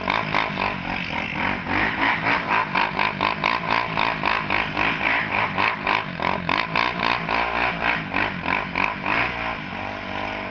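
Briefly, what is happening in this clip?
Quad ATV engines running and revving at low speed, the nearest being the rider's own machine.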